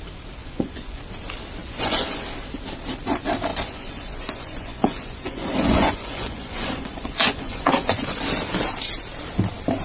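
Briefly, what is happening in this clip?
Scattered light knocks and clicks of wooden pieces being handled and pressed together into a glued half-lap joint.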